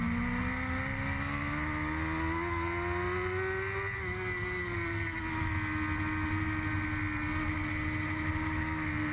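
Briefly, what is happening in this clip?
BMW S1000RR inline-four superbike engine running hard at racing revs, heard on board.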